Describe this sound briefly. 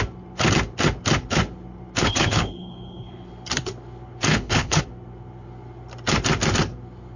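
Brother Correct-O-Ball XL-I electric ball typewriter being typed on: the single typeball element strikes the platen in quick irregular runs of keystrokes with short pauses between them.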